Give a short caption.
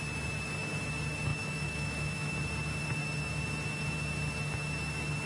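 1964 Cessna 172E Skyhawk's engine and propeller running steadily at climb power, heard in the cabin as a constant drone.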